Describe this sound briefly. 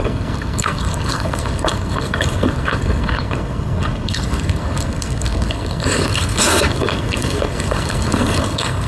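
Close-up mouth sounds of someone eating roast chicken wings: chewing, biting and wet lip smacks in quick, irregular clicks.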